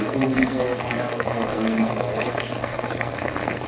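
Thick brown stew chicken gravy bubbling as it simmers in the pot, with many small bubbles popping in quick, irregular succession. A steady low hum runs underneath.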